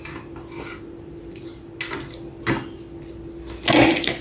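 Mostly quiet room with a faint, steady low hum, a couple of faint ticks, and one sharp knock about three and a half seconds in.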